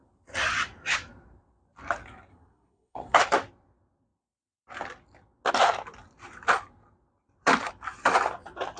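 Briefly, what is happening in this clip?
Workshop handling noises: an irregular clatter and scraping of small hard parts and tools being picked up and set down, in short bursts with brief silences between.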